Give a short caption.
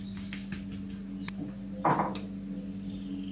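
Wooden rolling pin knocking and tapping irregularly on the worktop as a ball of brioche dough is rolled out flat, with a steady low hum underneath.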